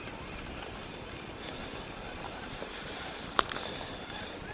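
Wind buffeting the camera microphone: a steady low rumble and hiss, with one sharp click about three and a half seconds in.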